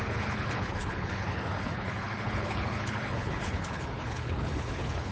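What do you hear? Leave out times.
Humvee's diesel engine running with a steady low rumble.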